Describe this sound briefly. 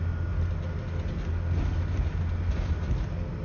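Dennis Trident double-decker bus heard from inside the passenger saloon.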